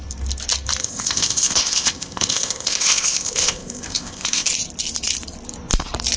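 Clear cellophane lollipop wrapper crinkling and tearing as it is pulled off by hand: dense crackling, busiest in the middle, with one sharp crack about five and a half seconds in.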